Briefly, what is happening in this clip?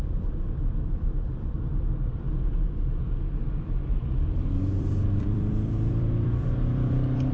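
Inside the cabin of a VW Passat 2.0 TDI, four-cylinder diesel, under acceleration, with steady tyre and road rumble throughout.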